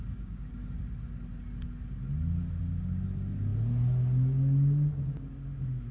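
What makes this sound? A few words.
pickup truck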